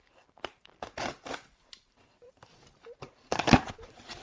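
Box cutter slitting the packing tape on a cardboard shipping box, with scattered scrapes and taps, then a louder rip of tape and cardboard about three and a half seconds in as a flap is pulled open.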